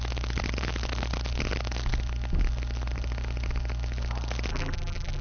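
Steady hiss and low electrical hum from a webcam's built-in microphone, with a few faint knocks.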